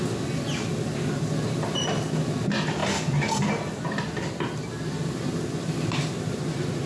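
Cookware being handled on a kitchen counter: scattered knocks and clatters, busiest about two and a half to three and a half seconds in, over a steady low hum. A black frying pan is set down or moved near the end.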